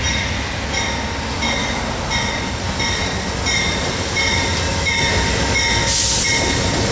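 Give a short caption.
Amtrak train led by a GE Genesis diesel locomotive approaching and passing close by, its engine rumbling low.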